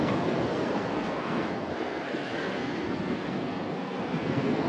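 Surf washing onto a sandy beach: a steady, even rush of waves, with wind on the microphone.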